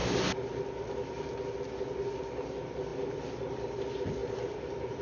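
Pressure washer spraying water into a car's engine bay with a loud hiss that cuts off abruptly about half a second in, then a steady machine hum runs on.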